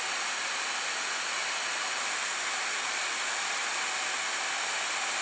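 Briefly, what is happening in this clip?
Kärcher K2 Compact electric pressure washer running and spraying asphalt: a steady hiss of high-pressure water with a faint whine from the motor and pump.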